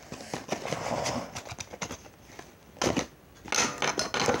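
A speed cube's cardboard retail box being opened and its insert pulled out by hand: soft rustling and scraping of cardboard, then louder scraping and clicking near the end.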